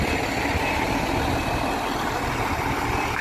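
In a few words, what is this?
truck engine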